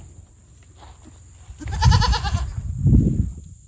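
A goat bleating once, a short quavering call about two seconds in, followed by a low muffled rumble about a second later.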